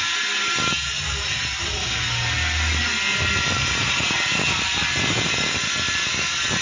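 Hand tools and metal parts clinking and clattering as someone rummages through an open toolbox, a few small clicks at a time, over a steady hiss.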